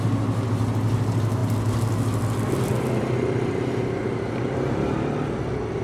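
City street noise: a steady low hum with traffic sound.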